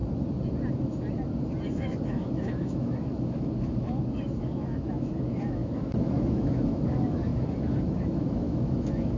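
Steady cabin roar of a Boeing 737 airliner in flight, heard from a window seat: engine and airflow noise, growing a little louder about six and a half seconds in.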